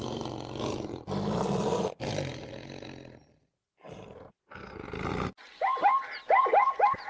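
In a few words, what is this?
lion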